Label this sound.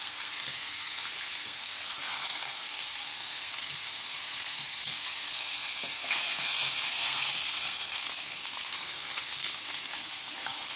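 frying pan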